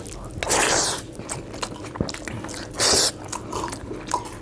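Close-up eating by hand: chewing and fingers working rice and curry on steel plates, with many small clicks and two short, loud hissing sounds, one under a second in and one about three seconds in.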